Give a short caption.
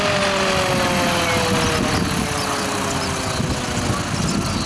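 Radio-controlled model helicopter on the ground winding down after landing.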